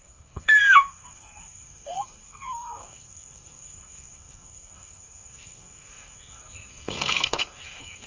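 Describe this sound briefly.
Steady high-pitched chirring of insects such as crickets.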